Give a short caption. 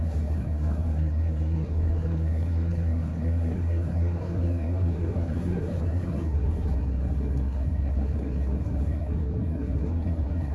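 Inside a moving city bus: a steady low rumble of the engine and road noise, with no sudden events.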